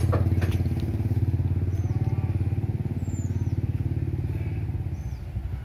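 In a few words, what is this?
engine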